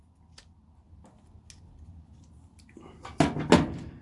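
Hand cutters snipping through the red high-voltage lead of a K40 laser tube: a few faint clicks as the blades are set on the wire, then two sharp snaps near the end as they cut through.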